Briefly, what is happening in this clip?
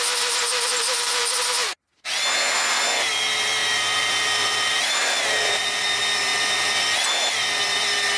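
Angle grinder grinding the edge of a small steel plate, its motor whine steady but sagging briefly in pitch several times as the disc is pressed into the metal.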